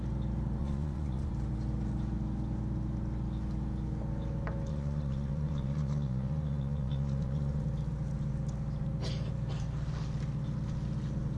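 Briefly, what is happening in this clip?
Fishing boat's engine running steadily, a low, even drone.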